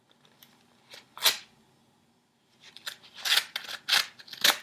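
A letter opener slitting open a paper envelope. There is one short rip about one and a half seconds in, then a run of four or five quick ripping strokes through the paper over the last two seconds.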